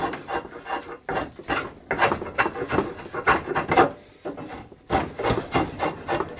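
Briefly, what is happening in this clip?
Draw knife shaving a wooden chair rocker held in a shave horse, roughing the new spline repair to shape.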